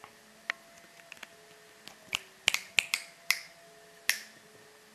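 A run of about eight sharp clicks, irregularly spaced and bunched in the middle, over low background noise.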